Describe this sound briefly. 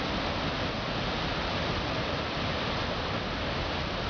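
Yosemite Creek rushing over granite cascades just above the brink of Upper Yosemite Falls: a steady, loud wash of white water.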